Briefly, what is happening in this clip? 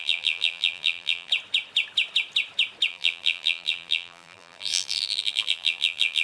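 Harsh songbird tutor recording: long, rapid trills of repeated notes, each bout opening with a rising sweep.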